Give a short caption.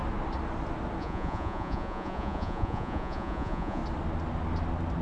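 Wind and traffic noise on the move, heard from an electric motorbike.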